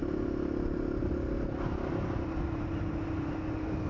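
Honda XLX 250R's single-cylinder four-stroke engine running at a steady cruise, its note holding level, over a heavy rumble of wind noise.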